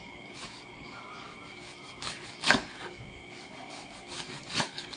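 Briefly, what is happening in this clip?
A kitchen knife shredding cabbage on a wooden cutting board.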